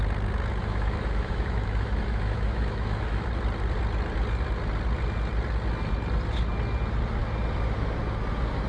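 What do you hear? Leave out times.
Vintage Northwest cable-operated crawler shovel working: its engine runs loudly and steadily under load as the dipper digs into the dirt pile and swings.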